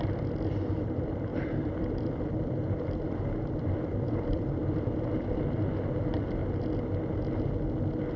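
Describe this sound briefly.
Steady motor hum and road rumble of a vehicle travelling at an even speed along a paved road, its pitch holding level throughout.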